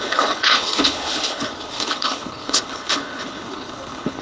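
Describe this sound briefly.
A sheet of printer paper being folded and creased by hand on a wooden table: a few short rustles and crinkles.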